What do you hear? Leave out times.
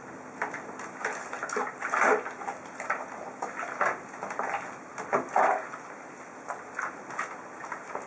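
Hands splashing and sloshing soapy water in a plastic tub while bathing a pigeon: irregular small splashes and knocks.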